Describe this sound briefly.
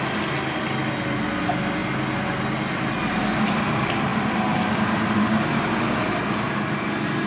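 Fendt 211 Vario tractor's three-cylinder, 3.3-litre AGCO Power diesel engine running steadily as the tractor drives about the yard.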